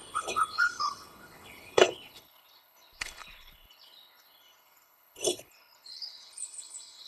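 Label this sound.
clinking objects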